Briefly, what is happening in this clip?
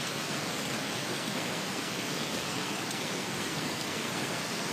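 Steady low hiss with sparse, faint clicks of a computer keyboard and mouse while text is being edited.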